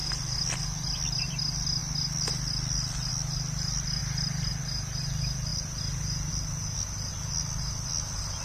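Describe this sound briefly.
Insects in the orchard trilling steadily in a continuous high-pitched chirring, over a low rumble.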